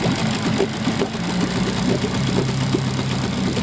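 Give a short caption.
Small outboard motor running with its lower unit in a plastic bin of water, the propeller churning and splashing the water: a test run out of the water.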